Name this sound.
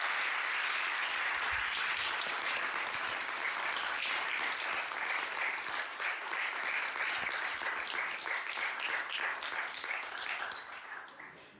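applause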